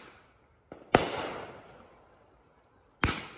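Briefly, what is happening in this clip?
Consumer aerial fireworks bursting overhead.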